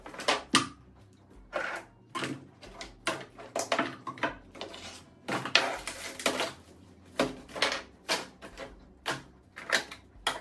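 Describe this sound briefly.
Plastic toiletry bottles, jars and tubes clicking and clattering as they are picked out of a drawer and set down on a bathroom sink counter, in quick, irregular knocks.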